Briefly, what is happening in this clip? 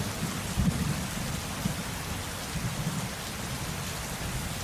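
Thunderstorm: steady rain with two long rolls of thunder.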